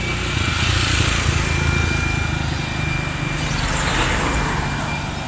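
Passing road traffic: vehicle engines swelling and fading as they go by, among them a motorcycle tricycle, which passes about four seconds in.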